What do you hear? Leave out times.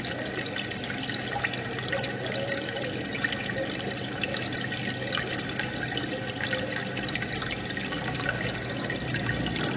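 Aquarium water bubbling and trickling steadily.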